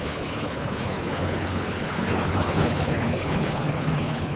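Bucket truck's engine running steadily, a low even drone under a wash of wind noise on the microphone.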